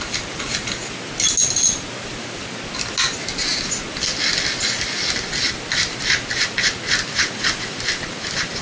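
Light metal clicks of a 2.5 mm ball-end hex wrench turning out a nitro buggy's motor mounting screws: one sharper click about three seconds in, then a run of faint ticks about two a second.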